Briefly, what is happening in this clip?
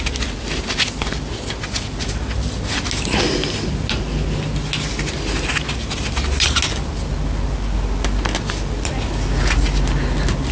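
Irregular small clicks and scrapes of a flat screwdriver prying at a hose retaining clip on a power steering pump, with gloved hands handling the rubber hose; a few clicks are sharper than the rest.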